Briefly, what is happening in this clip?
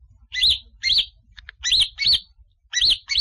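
Female leafbird (cucak hijau) calling.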